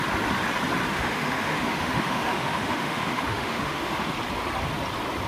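A small rocky stream flowing steadily, a faint even rush of water.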